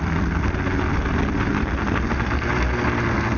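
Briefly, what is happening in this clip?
Onboard sound of a Raket 120 single-cylinder two-stroke kart engine at racing speed, its pitch rising and falling again and again as the driver accelerates and lifts for corners, over a steady rush of wind noise.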